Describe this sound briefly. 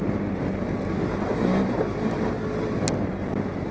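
ATV engine running steadily as the quad is ridden along a rocky dirt trail, with a few sharp ticks over the engine and tyre noise.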